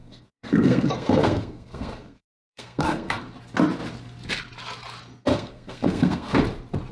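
Irregular crinkling and crunching handling noises, a dozen or so short bursts of varying strength with brief gaps between them.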